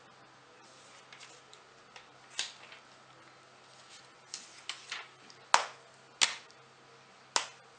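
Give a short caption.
Sharp clicks and snaps from hands handling chocolate squares at a silicone cake mould, about seven of them at irregular intervals, over a faint low steady hum.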